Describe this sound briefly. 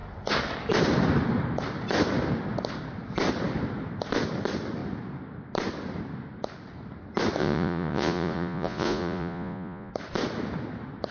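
A Carolina Coast 25-shot, 200-gram consumer firework cake firing its shots one after another.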